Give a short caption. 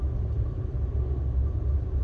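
Steady low background rumble with no speech.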